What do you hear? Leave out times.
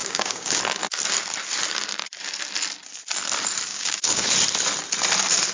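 Plastic LEGO parts bags crinkling and rustling while handled, with LEGO Technic pieces clicking and clattering among them.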